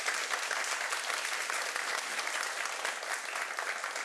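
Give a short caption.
Audience applauding in a small hall.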